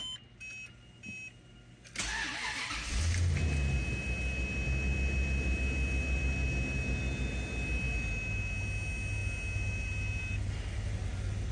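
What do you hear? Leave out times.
Dashboard chimes as the ignition comes on.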